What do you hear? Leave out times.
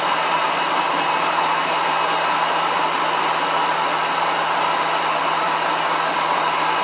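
Electric honey extractor running steadily: a continuous motor whir with an even hum underneath, unchanging throughout.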